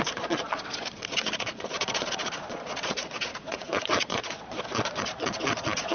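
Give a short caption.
Hand-held carving gouge scraping and paring wood in many short, irregular strokes.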